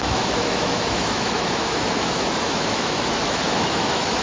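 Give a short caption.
Orient New Breeze 1200mm ceiling fan running, a steady rushing hiss of air.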